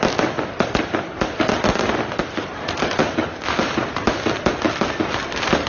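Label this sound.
fireworks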